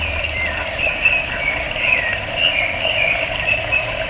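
Water trickling and gurgling steadily through an aquaponics system, with short bubbling chirps throughout and a low hum underneath.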